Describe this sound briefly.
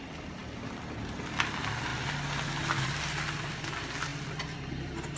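Small hatchback's engine running steadily at low revs, with a few sharp clicks along the way.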